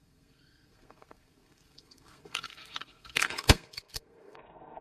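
Dry brush rustling and crunching underfoot, then one sharp, very loud shot from a 20-gauge Remington 870 pump shotgun a little over three and a half seconds in, with smaller sharp clicks just before and after it.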